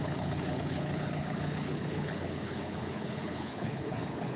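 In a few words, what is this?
tractor engine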